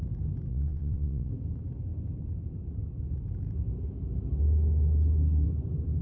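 Low rumble of a car's engine and road noise heard from inside the cabin while driving slowly; the rumble swells louder for about a second near the end.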